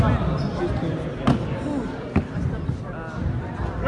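A basketball bounced twice on a hardwood gym floor, the shooter dribbling at the free-throw line before the shot, amid spectators' chatter.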